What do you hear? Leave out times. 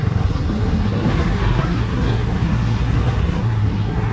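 Steady low rumble of road vehicle noise, engine and tyres, with no clear individual events.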